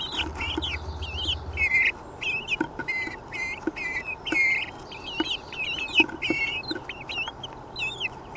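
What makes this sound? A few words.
bluebird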